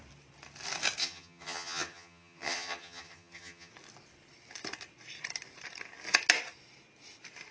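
Spoon and fork cutting through the crisp fried breadcrumb crust of chicken katsu on a plate: irregular bursts of crunching and crackling, with the metal cutlery scraping and clicking against the plate, the sharpest about six seconds in.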